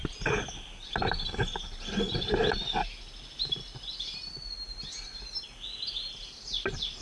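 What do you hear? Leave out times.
European goldfinches in the breeding cages chirping and twittering.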